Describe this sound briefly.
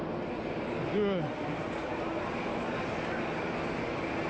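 Busy roller-coaster loading-station ambience: many people talking at once.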